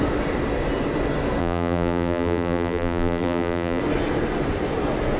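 PrestoMarine L200F boat lift's drive running steadily with a hum and hiss as it raises a jet ski on its cradle arms, with a brief louder low rumble near the end.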